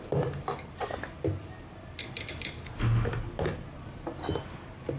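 Scattered light clicks and clinks of hand tools being picked up and set down on a cluttered workbench, with a duller knock about three seconds in.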